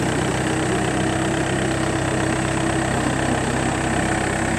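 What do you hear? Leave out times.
Yanmar B7 mini excavator's diesel engine running steadily as the machine travels and works its boom.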